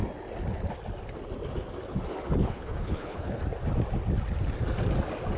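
Wind buffeting the microphone in uneven gusts over small waves splashing and lapping against jetty rocks.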